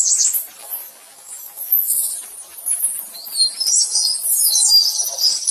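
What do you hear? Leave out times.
Small birds chirping in high-pitched bursts.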